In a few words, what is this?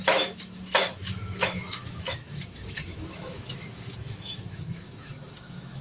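hammer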